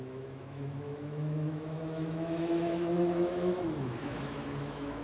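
A motor vehicle's engine accelerating on a city street, its pitch rising steadily and growing louder, then dropping sharply a little over three and a half seconds in.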